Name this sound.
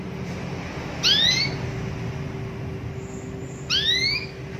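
canary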